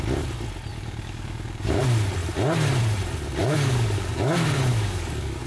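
Motorcycle engine idling, then blipped four times in quick succession, its pitch jumping up sharply with each throttle blip and sinking back to idle.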